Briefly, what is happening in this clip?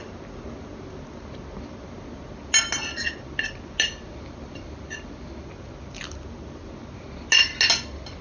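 A metal fork clinking and scraping against a ceramic plate in scattered sharp taps.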